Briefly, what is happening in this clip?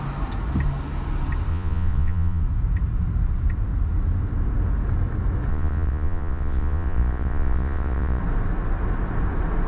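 Car road and engine noise heard inside the cabin.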